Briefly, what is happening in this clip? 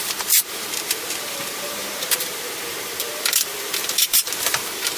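Masking tape being pulled off the roll, torn and pressed along a surfboard's rail: scattered sharp ticks and short tearing sounds.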